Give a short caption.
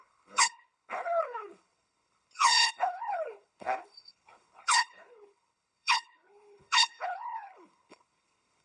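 Repeated short toots from a handheld aerosol air horn, each answered by a dog howling in rising and falling cries.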